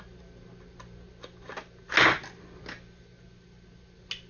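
Small plastic clicks and taps of a Tesmen TM-510 multimeter being handled while its battery-cover screw is undone with a screwdriver, with one much louder clack about two seconds in and a couple more clicks near the end.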